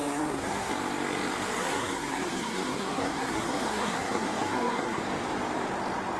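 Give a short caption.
Street traffic noise.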